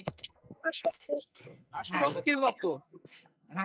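A person's voice speaking in short broken phrases, with a few sharp clicks in the first half-second.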